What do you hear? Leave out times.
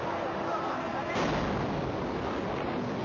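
Gunfire and blasts from a military assault, heard as sharp cracks and bangs over a continuous background of voices and noise.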